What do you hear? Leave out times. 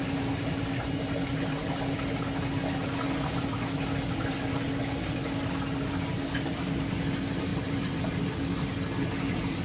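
Steady rush of circulating water with a constant low pump hum from a saltwater aquarium's pump and powerhead system.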